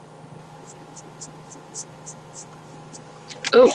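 A fingertip rubbing dark purple eyeshadow onto the skin of a forearm: a series of about eight faint, soft rubbing strokes. A short spoken 'oh' comes near the end.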